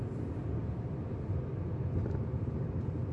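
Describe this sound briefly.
Car driving along, heard from inside the cabin: a steady low rumble of engine and tyre noise.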